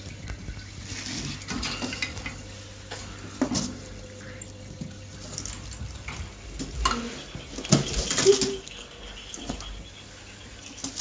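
Scattered light clicks, knocks and rustling from inside a small pet cage, as a baby marmoset moves around on perches and wood-shaving bedding.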